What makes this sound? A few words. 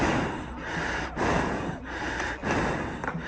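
breathing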